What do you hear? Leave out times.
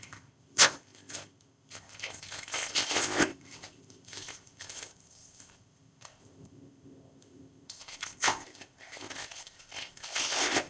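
Plastic bag and paper sachet being handled and torn open: several bursts of crinkling and tearing, with a couple of sharp clicks.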